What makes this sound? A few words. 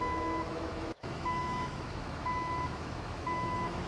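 reversing alarm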